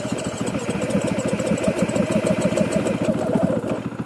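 Enduro motorcycle engine idling steadily, a quick even run of firing pulses.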